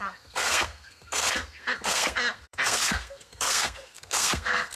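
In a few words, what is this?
machete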